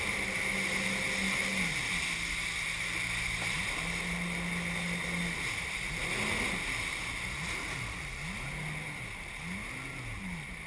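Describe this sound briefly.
Jet ski engine running under way.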